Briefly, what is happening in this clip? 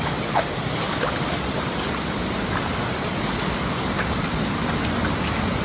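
Steady rushing wind noise buffeting a handheld phone microphone, with a few faint scattered clicks of footsteps on a wet, stony trail.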